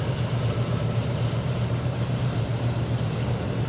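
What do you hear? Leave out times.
GE diesel-electric locomotive (SRT GEK class) under heavy throttle, pulling a passenger train away, a loud, steady, deep engine drone.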